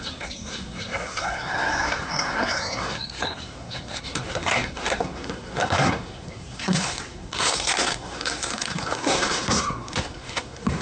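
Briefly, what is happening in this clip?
Plastic protective film being peeled off an LCD panel and crumpled by hand.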